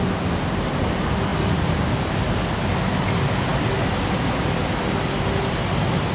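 Steady, even rushing noise of an open-air train station platform's ambience, heaviest in the low end, with a faint hum coming and going.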